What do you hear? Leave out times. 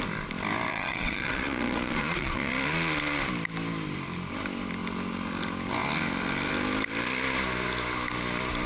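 Dirt bike engine running hard as it is ridden along a rough trail, its pitch rising and falling again and again with the throttle and gear changes, with short rattling ticks from the bumpy ground.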